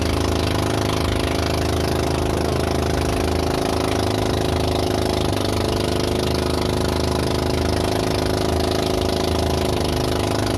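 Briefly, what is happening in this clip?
Small engine of a motorized outrigger fishing boat running steadily at sea.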